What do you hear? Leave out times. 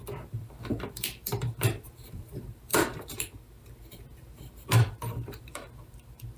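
Irregular light clicks, taps and scrapes of a screwdriver and small metal parts being worked inside an opened Dell Wyse 5060 thin client, with a few sharper knocks spread through.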